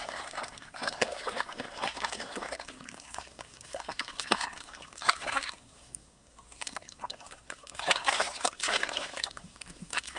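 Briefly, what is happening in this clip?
Stream water splashing and sloshing as a large gutted fish is swished and rinsed by hand in the shallows.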